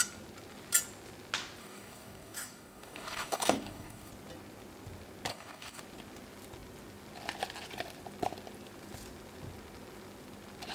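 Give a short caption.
Cooking sounds around a stainless steel pot on a gas range.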